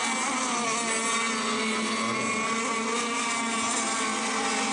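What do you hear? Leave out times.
Radio-controlled racing boats running flat out: a steady, high engine whine whose pitch wavers slightly as the boats go through the course.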